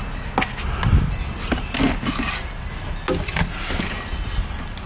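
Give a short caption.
Scattered light clicks, taps and small metallic clinks of hand work with tools and parts under a car.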